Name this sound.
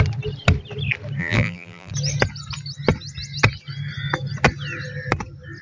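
knocking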